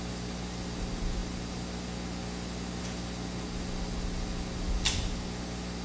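A steady mechanical hum runs through the room's background, with a faint low rumble and a brief soft rustle about four and a half seconds in.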